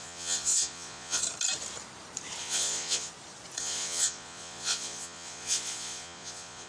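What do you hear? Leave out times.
A hand digging tool scraping and clinking in the soil of an old bottle dump, striking buried glass and debris in irregular sharp clinks.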